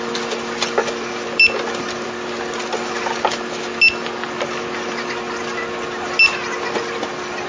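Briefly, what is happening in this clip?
A steady drone of three low held tones.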